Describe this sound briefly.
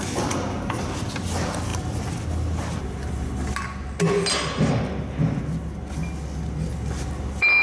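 Steel parts being handled: scattered knocks and metallic clinks as a cap is unscrewed and taken off the steel housing of a drill-pipe running tool.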